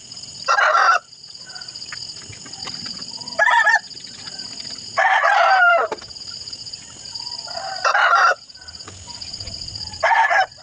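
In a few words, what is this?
rooster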